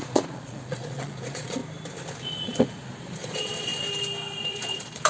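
Plastic bag wrapping rustling and crinkling as it is handled on a rice cooker's inner pot, with a few sharp clicks and knocks. A faint high steady tone sounds for a second or two in the middle.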